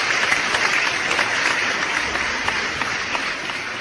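Crowd applause: many hands clapping at once in a dense patter, fading gradually toward the end.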